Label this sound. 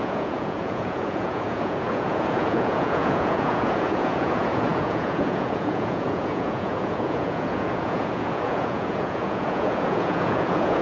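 water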